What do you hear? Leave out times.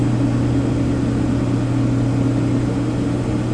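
Steady electrical hum over a fan-like background noise.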